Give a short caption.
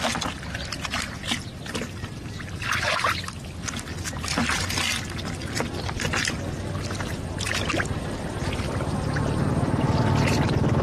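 Hands splashing and sloshing through shallow muddy water, in scattered short splashes.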